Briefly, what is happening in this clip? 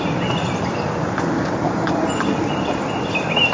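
Outdoor ambience at a hen run.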